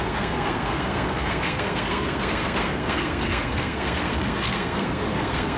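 New York City subway train passing a station platform at speed: a loud, continuous rumble with a rapid, uneven clatter of wheels over the rails.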